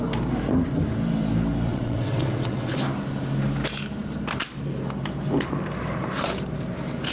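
An MDF kitchen cabinet's corner door being swung closed and opened on its concealed cup hinges: a series of about seven sharp clicks and knocks as the hinges snap and the door meets the cabinet frame.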